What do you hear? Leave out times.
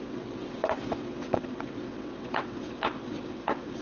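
Bubbles of a round silicone push-pop fidget toy being pressed through one at a time with the fingers.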